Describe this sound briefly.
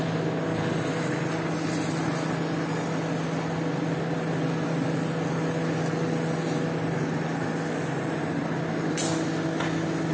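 Machinery running with a steady hum and a few held tones.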